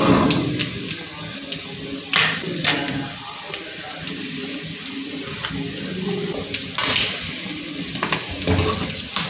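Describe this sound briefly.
Indian mackerel pieces shallow-frying in oil in a kadai.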